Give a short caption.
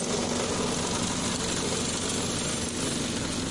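Ferrari 95RS tractor's Lombardini 40 hp engine running steadily while driving a PTO-driven rotary slasher cutting grass, with a loud rushing whir from the mower over the engine note.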